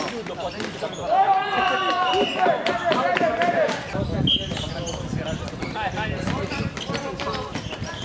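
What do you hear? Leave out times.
Floorball play: plastic sticks clacking on the ball and the court, the ball knocking on the floor tiles and boards, and players' footsteps. Players shout and call throughout.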